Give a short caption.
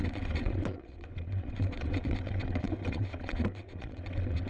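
Steady wind rumble on the microphone over a mountain bike riding a rocky trail, with scattered knocks and clicks from the tyres and bike over loose stones.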